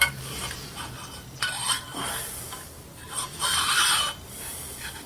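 Pencil scraping on a steel exhaust pipe in a few short strokes, marking a cut line, the longest stroke about 4 s in. Light clicks of the pipe and hose clamp being handled come just after the start.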